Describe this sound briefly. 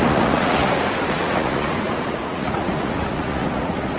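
Ocean surf: waves breaking and rushing in.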